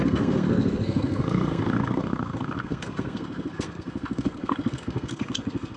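An ATV engine idling with a steady, even throb. It runs louder at first, then settles to a quieter idle.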